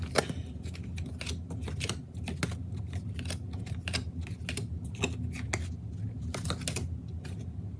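Tarot cards being handled: flipped, shuffled through and laid on a pile in a quick, irregular run of faint light clicks and taps that stops near the end.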